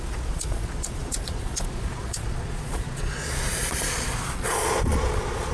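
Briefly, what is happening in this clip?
A car passes along the street.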